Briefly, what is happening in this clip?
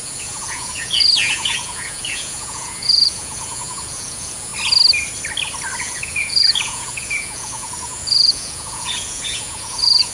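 Birds chirping and calling.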